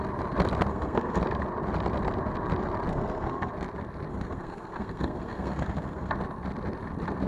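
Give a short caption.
Bicycle ride on a track: rushing wind and tyre noise, with scattered clicks and rattles from the bike.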